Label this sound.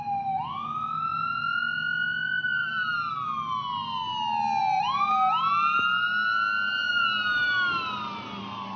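siren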